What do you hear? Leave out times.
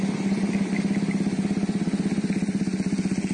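A Bugis pitu-pitu kite's singing bow (sendaren) humming in the wind high overhead: a loud, steady, low drone with a fast pulsing flutter.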